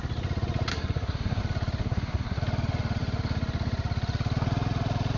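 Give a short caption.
Bajaj Dominar motorcycle's single-cylinder engine running steadily at low speed on a muddy dirt track, with a quick, even exhaust beat.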